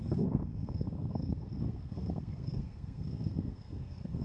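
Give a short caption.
A cricket chirping in a steady, evenly repeated rhythm, high-pitched and thin.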